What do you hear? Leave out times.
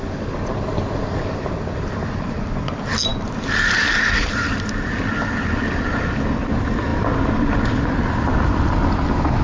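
Steady rushing of a shallow mountain creek with wind buffeting the microphone.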